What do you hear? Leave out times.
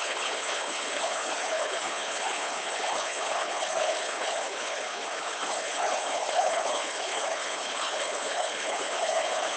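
Steady background ambience: an even hiss with a constant thin high-pitched whine and a faint, uneven murmur underneath, with no distinct calls or knocks.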